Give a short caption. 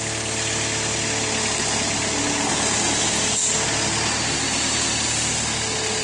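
Moffett M5 NX truck-mounted forklift's engine running steadily.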